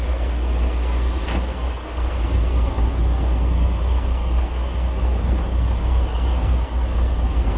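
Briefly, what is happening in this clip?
Heavy diesel engine of earthmoving machinery running under load, with a rumbling low note.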